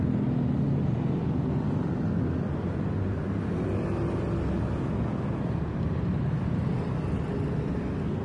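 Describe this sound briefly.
Steady road traffic noise of cars and motorbikes on a busy city street, heard from a moving electric kick scooter, with a few vehicles swelling and fading as they pass.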